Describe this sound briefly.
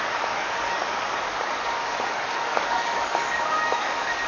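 Steady outdoor city hubbub, with faint short high tones now and then and a few light clicks.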